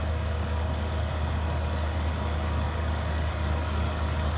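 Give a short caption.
Byron 8400 sweet corn harvester running under load as it harvests, a steady heavy engine drone that slowly grows louder as the machine comes closer.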